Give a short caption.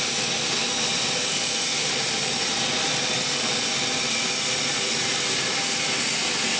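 Machinery in a metalworking shop running steadily: a continuous rushing noise with a few constant hum tones.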